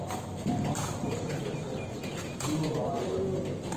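Sepak takraw ball being kicked: a few sharp, separate knocks as it is struck, with people's voices in the background.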